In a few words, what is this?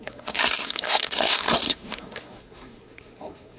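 card pack wrapper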